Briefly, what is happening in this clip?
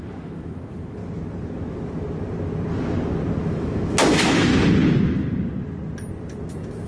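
Gunfire at an indoor shooting range.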